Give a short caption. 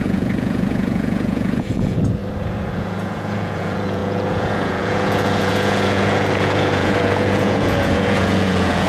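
An engine running steadily.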